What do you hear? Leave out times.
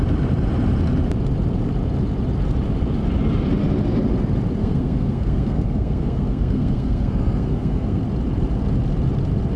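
Car driving on a snow-covered road, heard from inside the cabin as a steady low rumble of engine and tyres.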